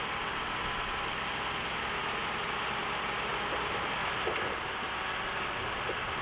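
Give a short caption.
Heavy earthmoving machine's diesel engine running steadily.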